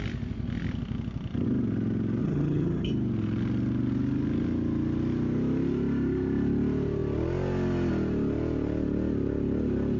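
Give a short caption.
ATV engine running under load.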